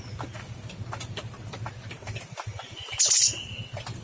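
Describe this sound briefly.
Caged leafbird (cucak cungkok) giving a run of short, harsh, high calls.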